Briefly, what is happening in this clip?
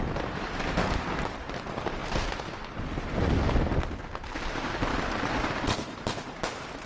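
Fireworks going off close by.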